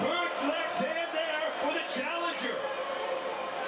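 A man speaking over crowd noise, the sound of the boxing broadcast commentary.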